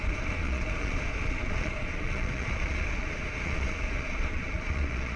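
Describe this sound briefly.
Yamaha XTZ 600 Ténéré's single-cylinder four-stroke engine running steadily at road speed, mixed with a constant rush of wind over the helmet-mounted camera.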